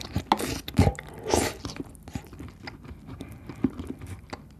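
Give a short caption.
Close-miked eating of beef gopchang (intestine) and tteokbokki in spicy sauce: wet chewing, biting and clicking mouth sounds.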